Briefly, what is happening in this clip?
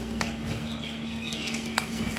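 Parakeet's beak biting and cracking an areca nut held in its foot: irregular sharp crunching clicks, over a steady low hum.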